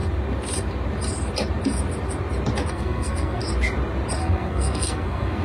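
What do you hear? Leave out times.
Vorwerk Thermomix selector dial being turned to set the timer and temperature: a string of short, light clicks.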